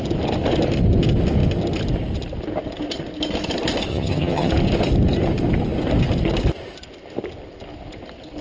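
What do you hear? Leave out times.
Mountain bike being ridden over a dirt and leaf-litter trail.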